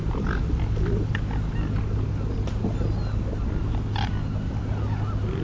Swans and Bells - Swan Sanctuary, Riverside, Worcester UK
A huge gathering of swans on the River Severn near the bridge in Worcester. Strangely the cathedral bourdon bell tolls more than 20 times. The swans are very close inspecting me and my equipment. A motor boat passes. Recorded with a Sound Devices Mix Pre 3 and 2 Sennheiser MKH 8020s.